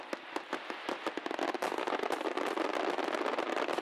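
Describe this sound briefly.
Aerial fireworks shells bursting in rapid succession during a display.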